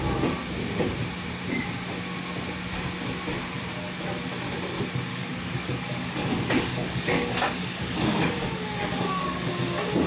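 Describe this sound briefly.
Cabin running sound of a Fujikyu 6000 series (ex-JR East 205 series) electric train with MT61 traction motors: a steady motor and gear hum.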